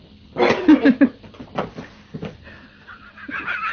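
A cat's brief calls: a loud one about half a second in, and a higher, wavering one near the end, with a few light knocks between.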